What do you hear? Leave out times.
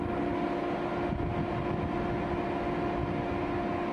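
Red Bombardier Talent 2 electric multiple unit moving slowly past a station platform, its electrical equipment giving a steady hum with several whining tones that hold their pitch over the rumble of the train.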